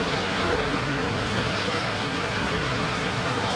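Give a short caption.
Steady city street traffic noise, an even wash of cars and buses on the road.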